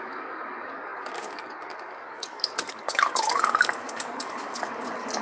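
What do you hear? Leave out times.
Gear oil draining from the drain hole of a 7-speed DSG (DQ200) gearbox and splashing into a drain pan.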